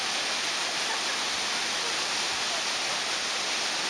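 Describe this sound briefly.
Shirahige Falls: many streams of water pouring down a cliff face and churning into the river below, a steady, unbroken rush of falling water.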